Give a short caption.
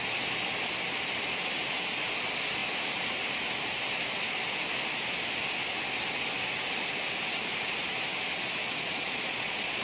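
Heavy rain falling steadily, splashing onto puddled ground and plastic planting baskets.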